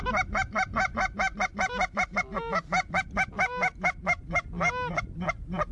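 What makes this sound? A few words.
goose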